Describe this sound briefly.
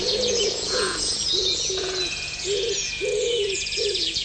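Several birds calling.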